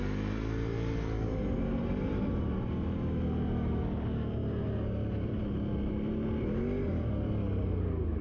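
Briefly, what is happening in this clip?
Quad bike engine running under way, its note rising and falling repeatedly as it accelerates and eases off.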